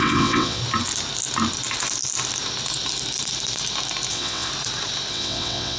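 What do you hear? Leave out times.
Oil sizzling and crackling on a hot tawa under a shawarma flatbread being warmed. The sizzle comes and goes.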